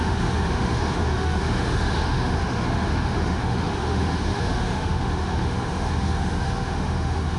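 Balkar B-525 tractor-mounted combine harvester running steadily while cutting wheat: a continuous low engine drone with the noise of the cutting and threshing machinery over it.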